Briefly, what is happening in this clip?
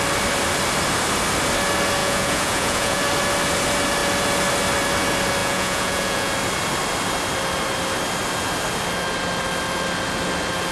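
Go Discover FPV plane's motor and propeller running steadily in flight, a pitched whine under heavy rushing-air noise, as picked up by the plane's onboard camera.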